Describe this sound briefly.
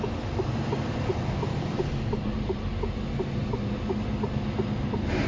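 Truck's diesel engine running, a steady low drone heard from inside the cab.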